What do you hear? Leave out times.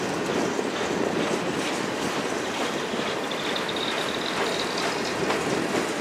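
Freight train cars (autoracks and covered grain hoppers) rolling past steadily, their steel wheels clicking over rail joints.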